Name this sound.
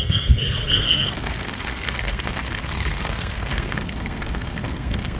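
frog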